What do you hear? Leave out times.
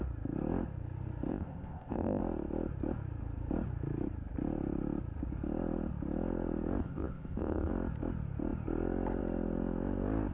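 Enduro dirt bike engine revving up and down over and over as the throttle is worked through the woods, with frequent short knocks and rattles from the bike.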